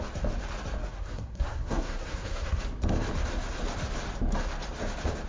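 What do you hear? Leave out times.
Round metal baking pan scraping and rubbing as it is slid and swirled about on a stainless steel counter. The scraping is continuous and rises and falls unevenly.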